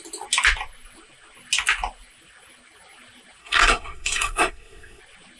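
Computer keyboard keystrokes and mouse clicks: a single click about half a second in, another about one and a half seconds in, then a quick run of keystrokes around three and a half seconds in.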